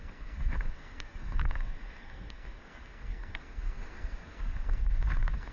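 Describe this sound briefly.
Paddling an inflatable kayak on a river: irregular paddle splashes and knocks against a steady rush of water, with wind rumbling on the microphone.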